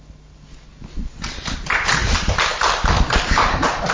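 A few people clapping, a quick irregular patter of hand claps that starts about a second in after a short quiet.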